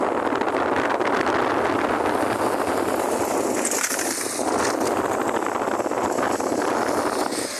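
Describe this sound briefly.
Steady, loud rushing noise of wind buffeting the microphone while the camera moves along the road.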